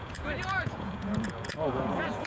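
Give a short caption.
Raised voices shouting across a soccer field during play.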